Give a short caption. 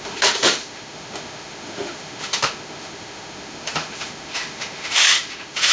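Light, irregular knocks and clacks of hard plastic toy blasters being handled on a wall rack, about eight in all.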